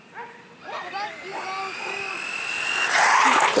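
Traxxas Bandit VXL brushless electric RC buggy running, its motor giving a high whine that rises slowly in pitch and grows louder for about two seconds. This is followed by a loud rush of noise near the end as it comes close.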